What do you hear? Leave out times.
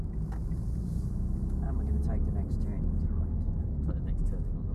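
Car engine heard from inside the cabin. It idles with a steady low hum while the car is stopped.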